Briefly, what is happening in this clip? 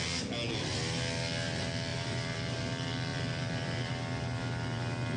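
Race-built 300 cc Yamaha NMAX drag scooter engine revving hard at the launch.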